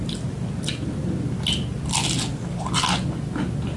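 Crunchy fried chicken samosa being bitten and chewed: about five crisp crunches, the loudest a little before halfway and near the end.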